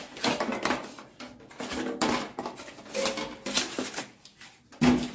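Handling noise from unpacking a deep fryer: irregular scrapes, rustles and light knocks as cardboard corner protectors are pulled off its stainless-steel housing.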